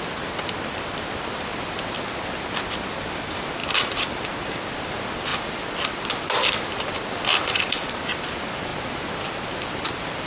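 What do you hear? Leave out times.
Scattered sharp clicks and light taps of metal quadcopter booms and plastic boom mounts being fitted by hand over the screws of the chassis plate.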